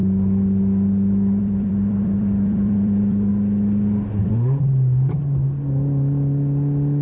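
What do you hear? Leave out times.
A 2004–2006 Mazda 3's 2.3-litre four-cylinder engine droning while the car is driven, heard from inside the car.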